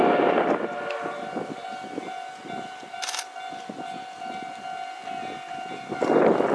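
C58 steam locomotive of the SL Paleo Express working away from the station, its exhaust chuffing in uneven beats, loud at first, fainter in the middle, with a loud chuff near the end. A steady tone is held from about a second in until about six seconds.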